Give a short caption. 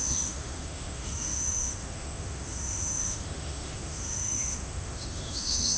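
Insects droning in woodland.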